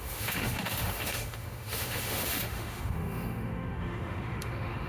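Handling rustle and a sharp click as the truck's ignition key is turned off, over a steady low hum.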